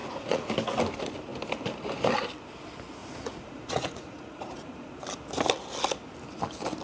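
Irregular light rustling and clicking of hands handling seed-sowing materials, such as plastic pots, trays and seed packets.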